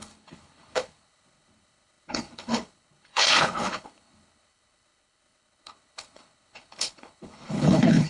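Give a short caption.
Clothes iron being dismantled by hand: a string of separate clunks, scrapes and rattles of its metal and plastic parts, about ten louder ones with quiet gaps and small clicks between.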